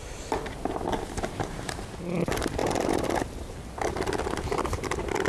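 Irregular small clicks, ticks and rustling of a screwdriver working at the screws of a motorcycle's plastic airbox cover, handled by gloved hands; the clicking comes thicker from about halfway through.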